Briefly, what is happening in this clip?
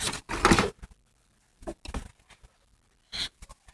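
Handling noise and rustling close to a phone's microphone.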